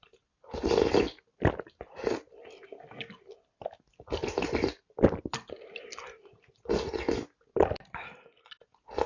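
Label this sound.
slurping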